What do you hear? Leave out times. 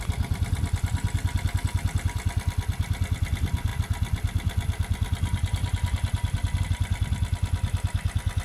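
A 2013 Royal Enfield Bullet 500 EFI's single-cylinder four-stroke engine idling through its stock exhaust, an even, steady beat of exhaust pulses that holds the same pace throughout.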